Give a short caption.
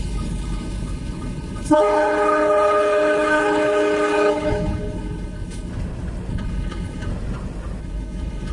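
Diesel locomotives running with a steady low engine rumble.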